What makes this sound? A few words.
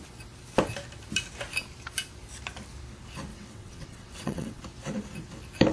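electric motor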